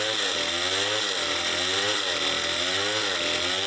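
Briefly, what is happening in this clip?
Stihl chainsaw running at full throttle as it cuts through logs.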